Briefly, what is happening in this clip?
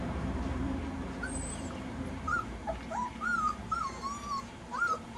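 Four-week-old Caucasian Shepherd puppies whimpering.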